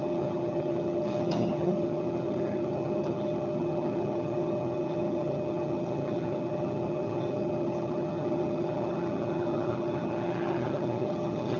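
Steady electrical or ventilation hum in a room, with two steady tones over a low hiss; a brief faint sound about one and a half seconds in.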